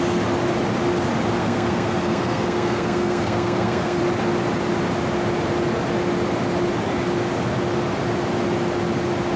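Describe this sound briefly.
MTR M-Train electric multiple unit, a Metro Cammell-built metro train, running slowly into the platform and braking to a stop: a steady rumble with a held, slightly pulsing tone.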